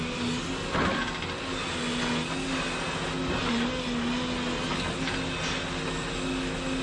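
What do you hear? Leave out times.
Volvo 235EL excavator's diesel engine running steadily under hydraulic load, with scraping and clatter from the tiltrotator bucket as it levels the ground.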